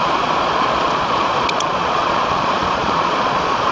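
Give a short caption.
Mountain torrent rushing over boulders and small cascades.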